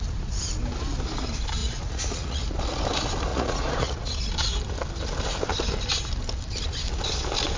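1:10 scale RC rock crawler crawling over paving stones scattered with dry leaves: its tyres crackle and scrape on the grit and leaves, getting busier and closer about two and a half seconds in.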